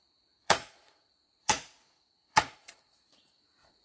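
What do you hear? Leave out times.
Chopping.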